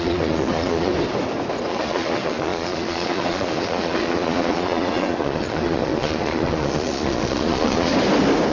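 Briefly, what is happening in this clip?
Freight train passing close by at speed: a steady rumble and rattle of the cars, with the steel wheels clicking repeatedly over the rail joints.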